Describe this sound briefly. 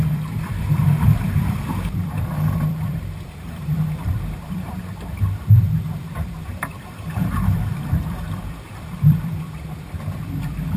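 A small fishing boat's motor running at idle, a steady low hum.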